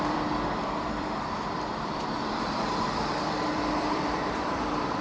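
Mobile crane truck's engine running close by: a loud, steady machinery noise with a faint hum in it.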